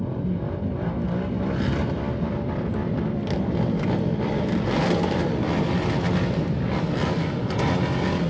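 Many quad bike engines running together on a race start line, a loud, steady, dense drone with some revving near the end.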